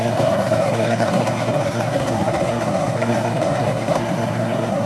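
Tractor engine running steadily while pulling a rotary ditcher through soil.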